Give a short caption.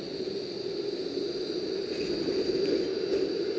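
E-class low-floor electric tram running on its rails as it pulls away: a steady rolling rumble.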